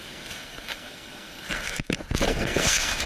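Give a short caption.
Handling noise from a GoPro Hero 3+ in its housing as a long-tailed macaque carries it off.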